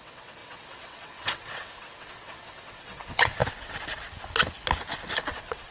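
Several sharp knocks and scuffs over a quiet background: a loud one about three seconds in, a cluster a second later, and one more near the end. This is handling noise from the camera being bumped and moved.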